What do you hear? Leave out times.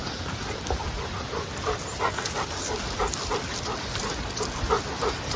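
A dog panting in a quick, even rhythm.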